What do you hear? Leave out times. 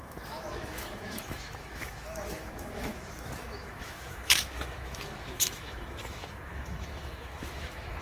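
Outdoor ambience of faint distant voices and scattered footsteps on a paved path, over a low rumble of wind on the microphone.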